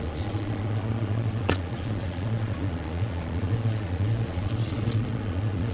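A steady low hum, with one sharp click about one and a half seconds in.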